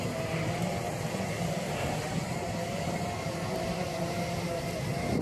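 Segway's electric drive humming steadily with a faint whine as it rolls along a dirt track, with a louder burst of rumbling noise about five seconds in.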